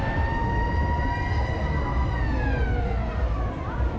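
Swing ride's drive motor whining at a steady pitch, then falling in pitch from about two seconds in as the ride begins to slow, with a brief upward glide near the end. Wind rumbles on the rider-held microphone throughout.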